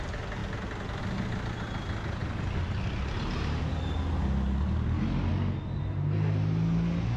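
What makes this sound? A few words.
traffic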